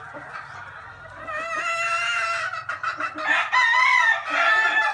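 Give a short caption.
Chickens clucking and calling, with a rooster crowing.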